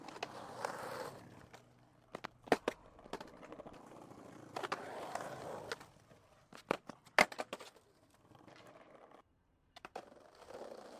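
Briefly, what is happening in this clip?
Skateboard wheels rolling over concrete and brick pavers, the rolling noise swelling and fading several times. Sharp single cracks come between the swells: the tail popping and the board landing.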